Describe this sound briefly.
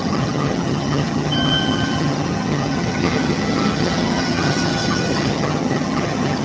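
CC 201 diesel-electric locomotive's engine running steadily as the locomotive creeps slowly onto a turntable.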